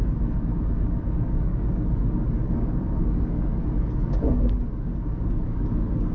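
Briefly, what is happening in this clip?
Car driving on a road: steady low rumble of engine and tyre noise.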